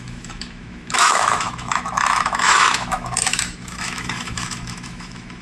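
Pull-string spinning-top launcher in the chest of a die-cast Voltes V toy: about a second in, the string is yanked out with a loud ratcheting whirr of the gear mechanism. The freed top then whirs and rattles for a couple of seconds, dying away.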